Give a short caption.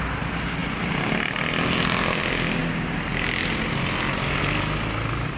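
Motor vehicles passing on the road.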